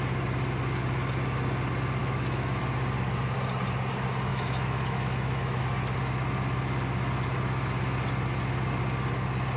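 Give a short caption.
Massey Ferguson tractor's diesel engine running steadily under load while pulling a plough through the ground.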